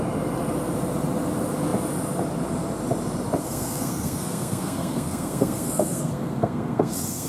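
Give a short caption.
East Midlands Trains HST (Class 43 power cars with Mark 3 coaches) running past along the platform, wheels clicking over the rail joints.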